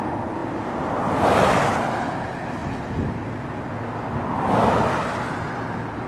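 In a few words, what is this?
passing car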